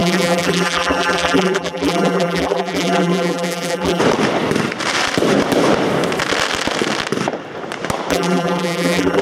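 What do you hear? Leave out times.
Aerial fireworks going off in a dense, unbroken barrage: many rapid bangs and crackles overlapping, with no pause.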